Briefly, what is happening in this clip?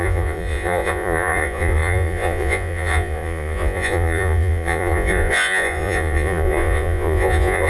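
Lifted off-road truck crawling slowly over sand and rock, heard from a camera mounted on its side: a steady low engine and drivetrain rumble with frequent rattles and knocks from the body, cage and suspension.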